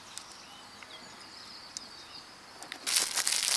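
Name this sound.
plastic bag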